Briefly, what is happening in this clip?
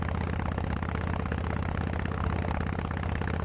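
Harley-Davidson Street Rod 750's liquid-cooled Revolution X V-twin running through its exhaust.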